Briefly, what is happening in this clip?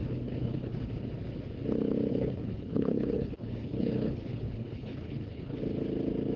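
Trail motorcycle engine pulling along a muddy lane, the throttle opened and backed off over and over so the engine note swells and drops, with a few sharp knocks in between.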